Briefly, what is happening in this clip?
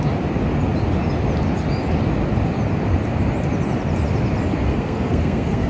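Steady outdoor background noise, with faint runs of high chirping now and then.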